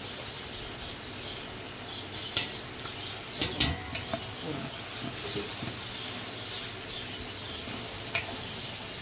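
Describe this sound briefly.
Oil sizzling with a steady hiss as food fries in a large aluminium pot, with a steel ladle clinking against the pot several times as it stirs.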